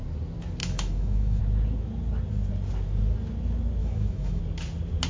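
Double-decker bus heard from inside on the upper deck: a low engine and road rumble that grows louder about half a second in as the bus moves through a turn, with a few sharp clicks from the bus body.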